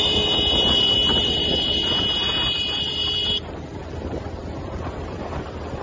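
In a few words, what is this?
motorcycle horn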